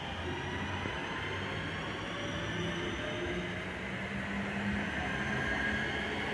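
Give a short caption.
Two coupled Class 323 electric multiple units coming into the platform and running alongside.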